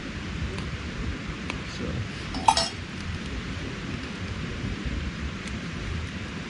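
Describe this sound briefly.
Spoon stirring noodles in a small metal backpacking-stove pot.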